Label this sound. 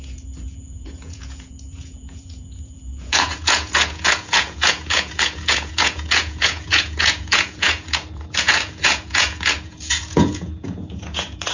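pepper mill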